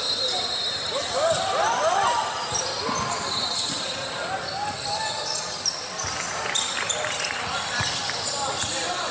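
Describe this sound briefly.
Basketball game on a hardwood gym court: the ball bouncing, sneakers giving short high squeaks, and players and spectators calling out, all echoing in a large hall.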